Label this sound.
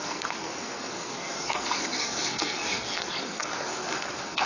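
outdoor ambience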